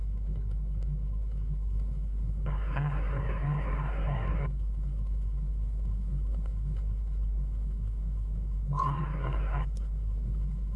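Steady low electrical mains hum, like an old television set, with two bursts of static hiss: one about three seconds in lasting two seconds, and a shorter one near nine seconds that opens with a sharp click.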